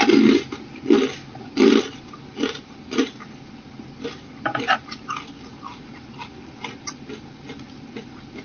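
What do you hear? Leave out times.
Close-miked mukbang eating sounds: chewing spicy fried noodles and sausage slices, with many small wet mouth clicks.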